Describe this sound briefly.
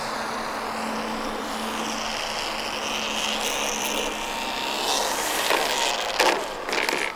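Electric motor and propeller of an E-flite Air Tractor 1.5 m RC plane whirring at low throttle on the landing approach.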